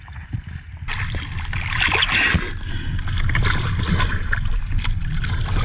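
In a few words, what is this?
water splashing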